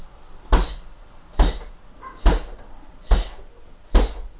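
Gloved fist striking a hanging heavy punching bag in single straight punches, six sharp hits evenly spaced a little under a second apart.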